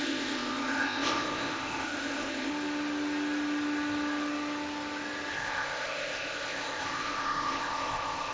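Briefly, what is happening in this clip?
Robot vacuum cleaners running across a hardwood floor.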